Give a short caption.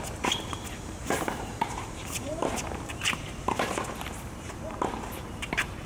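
Tennis rally on a hard court.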